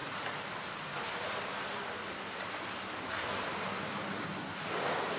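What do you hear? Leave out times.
A steady high, buzzing drone of a summer cicada chorus, with a faint knock and scrapes from a plastic drum being pushed about on concrete.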